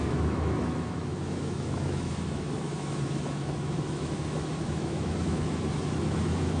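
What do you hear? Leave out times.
Boat engine running steadily at speed, a low even drone, with water rushing in the wake and wind buffeting the microphone.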